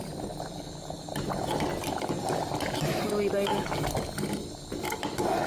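Steel ladle stirring and mashing a thick porridge in an aluminium pot, metal scraping and clicking against the pot again and again from about one and a half seconds in, over the thick mixture simmering.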